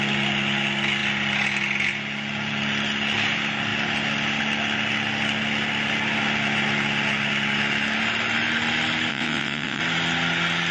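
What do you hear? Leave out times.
International Harvester Farmall tractor engine running steadily as it makes a pull down the track.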